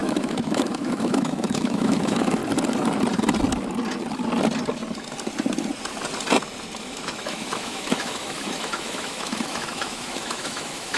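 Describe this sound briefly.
Home-built pedal-powered snow plow moving along a driveway: the plow blade pushing and scraping snow off the pavement as the tyres roll through it, a steady rushing noise with many small clicks and knocks.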